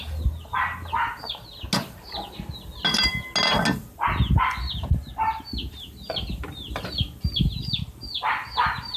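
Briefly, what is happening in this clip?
Chickens clucking.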